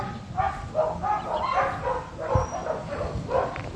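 Dogs barking: a steady run of short, fairly faint barks, about three a second.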